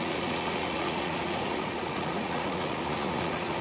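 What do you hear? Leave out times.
Hitachi Zaxis 210F hydraulic excavator's diesel engine running steadily under working load as it digs and swings, with a steady whine over the rumble and a few light clanks.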